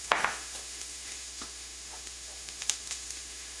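Small dried anchovies frying gently in oil in a nonstick pan over low heat: a soft, steady sizzle. A couple of short knocks break in, one about a third of a second in and another near the end.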